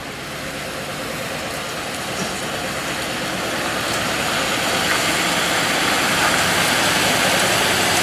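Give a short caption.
Diesel engine and tyres of a heavy dump truck with a trailer, loaded with crushed concrete, driving past.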